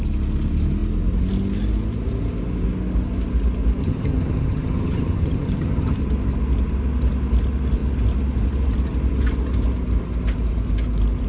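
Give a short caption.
Mazda Roadster's engine running at low speed, with a steady low rumble from the drive, heard from inside the cabin.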